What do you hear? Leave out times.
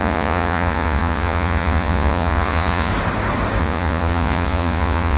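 Steady road traffic noise, an even wash with a low rumble and no distinct events.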